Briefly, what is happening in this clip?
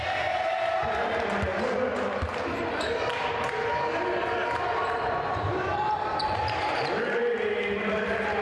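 Live basketball game sound in a gymnasium: a ball bouncing on the hardwood court amid the voices of players and spectators, echoing in the hall.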